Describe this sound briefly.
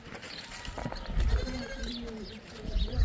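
Livestock bleating a few times in wavering calls, with a low rumble.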